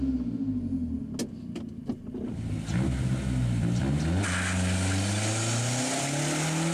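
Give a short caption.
Mazdaspeed3's turbocharged 2.3-litre four-cylinder engine with its downpipe dumped, heard from inside the cabin, revving up and falling back as it accelerates through the gears.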